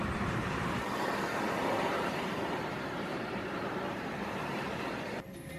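Steady, loud road-vehicle noise, a dense rushing mix of engine and tyre sound, which cuts off abruptly just before the end.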